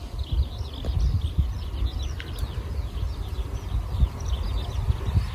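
Wind buffeting the microphone in uneven gusts, with small birds chirping and twittering throughout.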